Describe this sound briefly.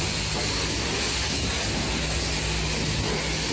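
Steady hiss of a coin-op car-wash pressure washer's water jet spraying a car's body and wheel.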